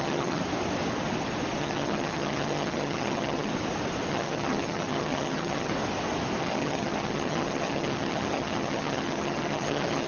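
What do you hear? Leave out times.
Steady rush of whitewater pouring over a waterfall, loud and even.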